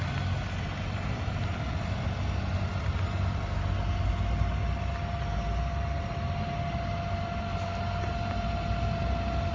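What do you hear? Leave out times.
Suzuki Carry kei truck's small three-cylinder engine idling steadily.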